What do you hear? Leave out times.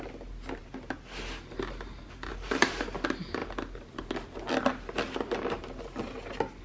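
Cardboard and paper packaging being handled: irregular rustling, crinkling and small clicks as a small tube is worked out of an advent calendar box and its card insert.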